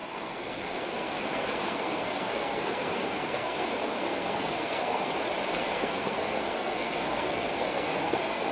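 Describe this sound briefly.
Shallow river running over a rocky riffle.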